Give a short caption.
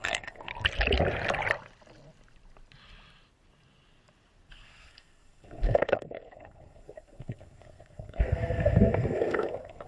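Water gurgling and sloshing around a snorkeler's camera, underwater and at the surface, in three loud bursts.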